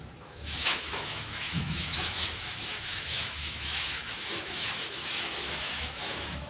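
A cloth duster wiping chalk off a chalkboard: faint, quick back-and-forth rubbing strokes, about three a second, starting about a second in.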